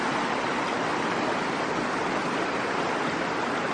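Fast-flowing mountain stream running high and muddy after heavy rain: a steady, loud rush of turbulent water.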